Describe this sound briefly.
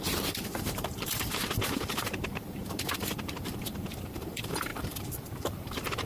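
A craft knife cutting through an EVA foam floor mat, with hands moving a steel ruler and paper templates.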